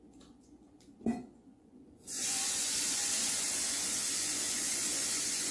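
A single sharp knock about a second in, then a kitchen tap is turned on and water runs steadily into the sink.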